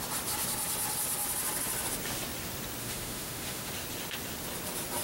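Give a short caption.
Paintbrush scrubbing thin oil paint onto canvas in quick back-and-forth strokes, faint.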